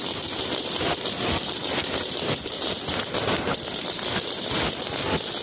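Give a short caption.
Fireworks display.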